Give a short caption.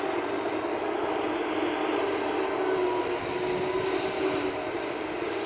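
Forage harvester chopping maize for silage some way off: a steady mechanical drone with a held hum that wavers slightly in pitch.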